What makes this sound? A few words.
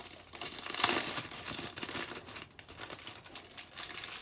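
crinkling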